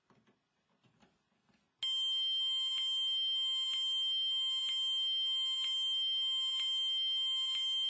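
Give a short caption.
Siemens U-MMT-MCS multi-tone fire alarm horn cycling through its tones.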